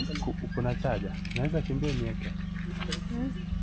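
People talking in the background in broken snatches, over a steady low hum.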